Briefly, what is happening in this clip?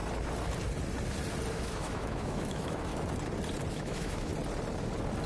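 Off-road jeep driving along a dirt track: steady engine and vehicle noise mixed with wind buffeting the microphone, loud and unbroken.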